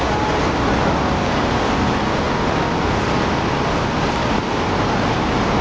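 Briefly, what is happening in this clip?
Wind rushing loudly over a phone microphone on a moving motorbike, mixed with road and engine noise.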